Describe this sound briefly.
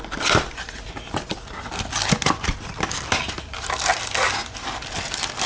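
Cardboard box packaging being torn open and its wrappers crinkling.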